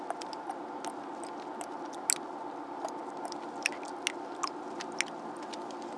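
A child's wet mouth clicks and lip smacks close to the microphone, like chewing, a sharp click every half second or so. Under them is the steady hum of a car cabin on the move. The sound cuts out suddenly just before the end.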